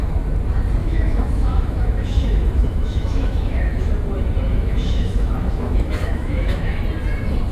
Jinzhou St., Zhongshan Dist. - walking in the Street
walking in the Street, Traffic Sound, From the park to the MRT station, Binaural recordings, ( Keep the volume slightly larger opening )Zoom H4n+ Soundman OKM II